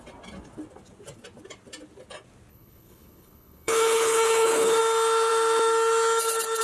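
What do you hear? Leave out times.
Small steel parts of a toy tow-truck boom clicking and tapping as they are handled.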